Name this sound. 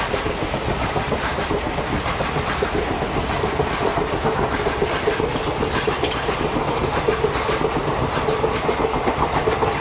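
diesel locomotive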